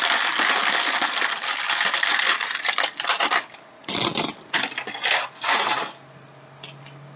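Small charms and rune stones rattling and clinking together in a clear plastic tub as a hand stirs through them, a dense run of fast clicks that thins to scattered clinks about halfway through and stops near the end.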